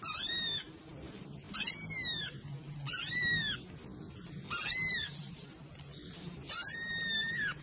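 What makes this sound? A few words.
kitten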